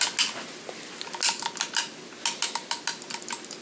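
A run of sharp, irregular clicks and taps from the hard parts of a Spyder Fenix paintball marker being handled.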